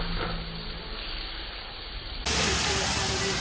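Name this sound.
frying pan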